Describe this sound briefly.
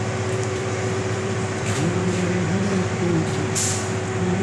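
A steady low mechanical hum.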